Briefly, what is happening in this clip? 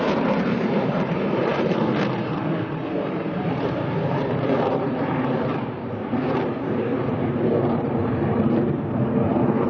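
Jet noise from a MiG-29 fighter's twin RD-33 turbofan engines during a flying display: a loud, continuous rushing roar that swells and eases as the jet passes.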